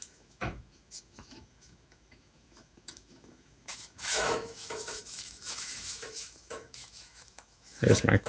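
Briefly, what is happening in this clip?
Cardboard box and clear plastic bag being handled.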